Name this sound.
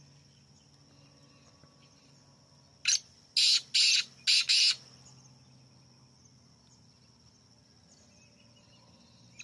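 francolin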